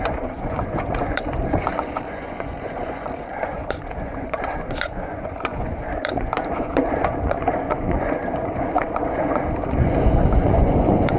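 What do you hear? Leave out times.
Mountain bike riding a dirt forest trail: tyres rolling on dirt, with irregular clicks and rattles from the bike over bumps.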